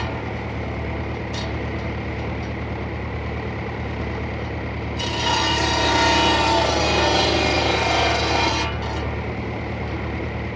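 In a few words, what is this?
circular saw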